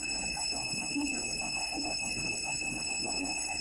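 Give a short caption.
Candy Smart Touch washing machine on its delicate spin at 400 RPM: the drum turning with a steady motor whine and a low, rhythmic thrum.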